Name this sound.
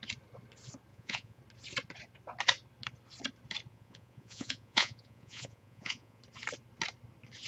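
trading cards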